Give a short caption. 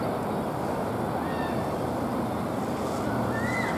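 Distant rumble of a Class 66 diesel-electric locomotive's two-stroke V12 engine hauling a freight train at a crawl, steady throughout.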